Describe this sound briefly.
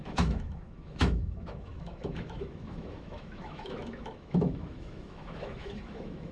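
Irregular knocks and thumps as a freshly caught chinook salmon is handled on a boat's deck, over a steady low rumble of the boat and water.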